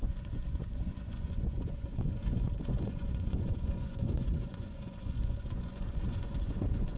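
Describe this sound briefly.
Fire whirl burning in a metal drum TLUD stove.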